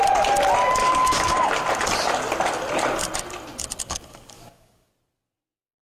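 Audience applauding and cheering, with shouted whoops over the clapping. The clapping thins to scattered claps and dies away about four to five seconds in.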